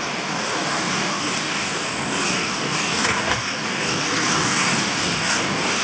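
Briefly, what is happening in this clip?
Everen EE-CSA-500 continuous spring assembly machine running, making mattress innersprings.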